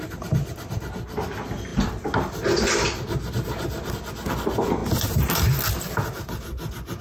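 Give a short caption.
A crayon rubbing back and forth on paper as an area of a drawing is coloured in, in uneven runs of scratchy strokes with short pauses.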